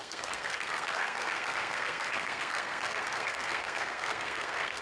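An audience applauding at the end of a talk: many hands clapping at once in a dense, even patter that starts suddenly and holds steady.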